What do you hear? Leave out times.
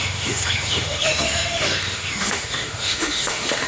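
A hen clucking, two drawn-out rising-and-falling calls, over faint short squirts and clicks of a buffalo being milked by hand into a metal pail.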